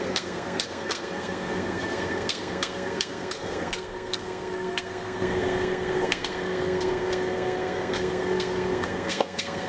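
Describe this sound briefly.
Metal cooking tool repeatedly clanking and striking against a wok, many sharp irregular strikes, over a steady mechanical hum.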